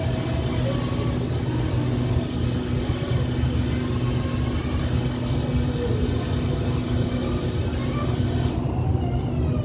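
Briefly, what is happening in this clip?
Diesel passenger train standing at a station platform with its engines running, a steady low hum.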